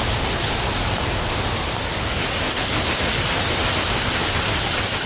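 Steel knife edge being drawn lightly across the coarse diamond face of a Fallkniven DC-4 pocket whetstone: a rapid, even run of short scraping strokes, about four a second, growing a little louder in the second half.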